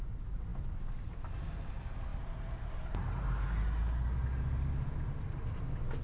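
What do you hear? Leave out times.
Class C motorhome pulling away and driving while towing a Jeep Wrangler, heard from the cab.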